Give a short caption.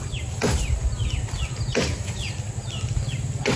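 Leaf stems snapping as leaves are picked off a tree.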